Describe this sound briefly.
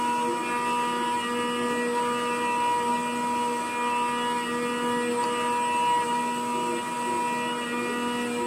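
CNC lathe boring the inside of a metal cylinder with a boring bar.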